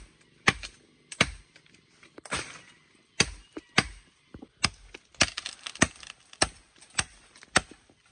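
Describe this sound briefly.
Wood being chopped with a blade.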